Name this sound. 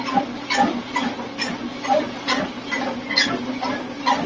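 footsteps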